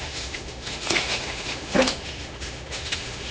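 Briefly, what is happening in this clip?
Artificial plant stems being handled and shaken: plastic leaves rustling and crinkling, and cardboard hang tags flicking, as scattered short rustles and clicks.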